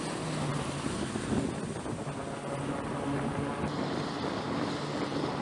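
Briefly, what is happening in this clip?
E-2 Hawkeye's twin turboprop engines and propellers running: a steady, loud drone with a low hum.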